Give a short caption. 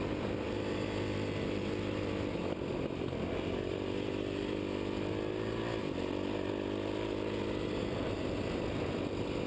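Dirt bike engine running as the bike is ridden along a dirt trail, its pitch rising and falling repeatedly as the throttle opens and closes.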